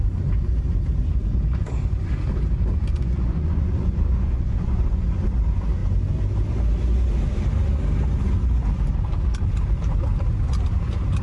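A car driving along, with a steady low engine and road rumble.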